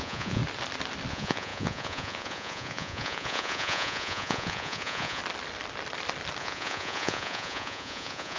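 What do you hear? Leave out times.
Steady rain hissing.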